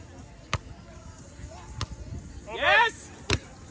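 A volleyball struck by hand three times during a rally, beginning with a serve: three sharp slaps, a little over a second apart. A player shouts between the second and third hits.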